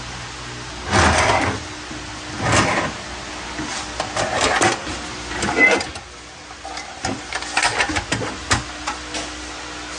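A series of short scrapes and knocks, four of them in the first half, then a run of sharp clicks.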